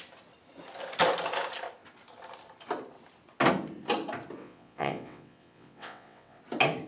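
Irregular metallic clanks and knocks of hand tools on a car's front suspension as a bolt is worked by hand, a few with a brief ringing of struck metal.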